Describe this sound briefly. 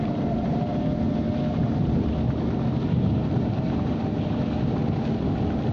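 Steady running noise of a metro train heard from inside the carriage as it travels along the track, a constant rumble and hiss with a faint tone above it.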